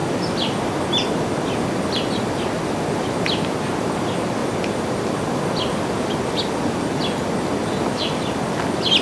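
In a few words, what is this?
songbird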